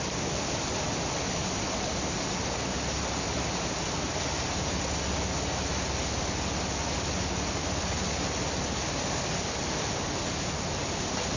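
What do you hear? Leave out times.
Steady rushing noise of churning wake water and wind aboard a moving motorboat, with a low steady hum from its engine underneath.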